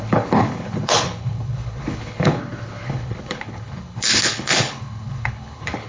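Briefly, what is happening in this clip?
Switchback snowboard binding being put together by hand: its plastic parts click and knock together in an irregular handful of sharp clicks.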